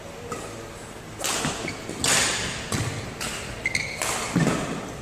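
Badminton rally: sharp strikes of the racket on the shuttlecock, with thuds of footwork on a wooden court floor and a brief shoe squeak.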